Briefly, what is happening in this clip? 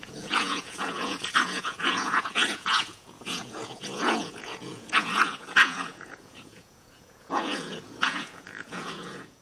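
A feral tomcat and a raccoon fighting.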